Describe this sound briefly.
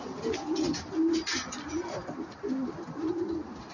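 Racing pigeons cooing continuously at the loft.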